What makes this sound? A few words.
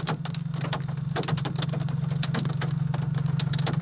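hail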